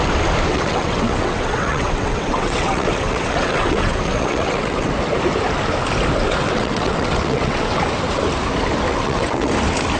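Shallow river running over rocks: a steady rush of water, with a few faint clicks near the end.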